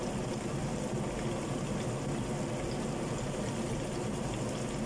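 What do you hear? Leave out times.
Watery tomato-and-chili sauce simmering steadily around tongkol fish in a frying pan, bubbling as it is cooked down until little liquid is left.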